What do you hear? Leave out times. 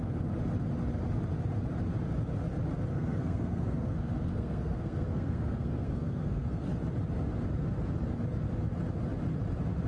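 Steady cabin noise inside an Airbus A320-214 in flight: a loud, even roar of its CFM56 engines and the airflow, with a faint low hum.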